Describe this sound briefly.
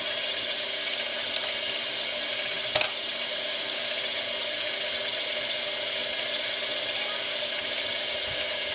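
Benchtop metal lathe running at speed, its motor and gear drive giving a steady multi-toned whine as the tool cuts a plastic workpiece.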